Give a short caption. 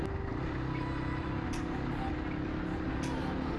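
Motor vehicle engine running steadily while under way.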